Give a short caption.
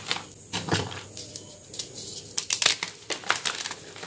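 Homemade gym chalk blocks crushed and squeezed in bare hands: an irregular run of dry crunches and crumbling crackles as the chunks break apart into powder.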